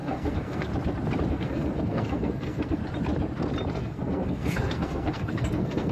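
Narrow-gauge Bagnall steam locomotive running along the line, heard from its footplate: a steady, loud running noise of the engine with the clatter of its wheels on the rails.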